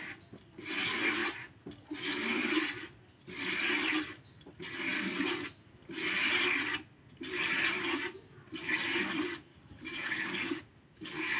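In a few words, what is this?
hand milking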